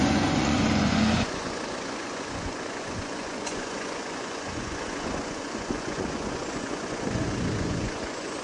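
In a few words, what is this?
road traffic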